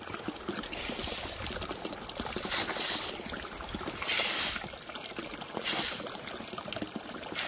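Water trickling and splashing, with louder surges of splashing every second or two.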